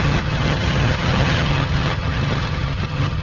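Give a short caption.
John Deere tractor's diesel engine idling steadily at close range.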